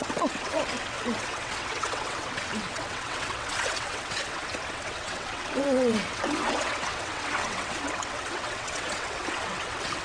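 Shallow river water flowing steadily over rocks, with small splashes as hands work in the water near the start. A short falling call sounds about six seconds in.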